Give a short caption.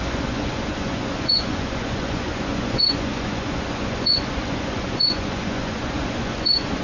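T690AC touch-screen LiPo balance charger beeping as its screen is tapped.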